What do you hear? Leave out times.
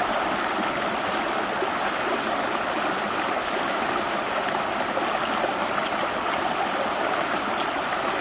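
A river running steadily over rocks in small rapids: a continuous rushing of water.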